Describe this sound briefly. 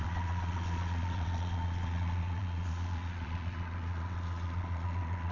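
Union Pacific diesel locomotive pushing at the rear of a loaded coal train, its engine rumbling steadily as it rolls away and slowly fades.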